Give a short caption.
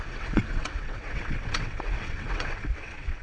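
Fatbike riding over packed snow.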